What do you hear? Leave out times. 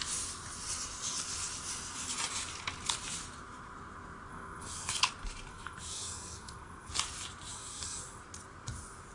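A square sheet of origami paper being folded and creased by hand: repeated short rustles and crisp swishes of paper sliding and being pressed flat, over a steady faint background hiss.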